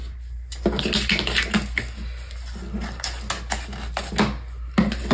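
Adhesive craft vinyl being handled on a plastic cutting mat: an irregular run of crackles, taps and rustles, with scissors snipping through the vinyl sheet in the second half.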